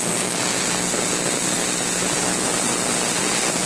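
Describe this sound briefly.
Homemade high-voltage corona motor running.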